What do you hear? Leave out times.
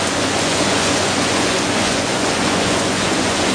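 Heavy monsoon rain pouring steadily onto tiled paving and plants.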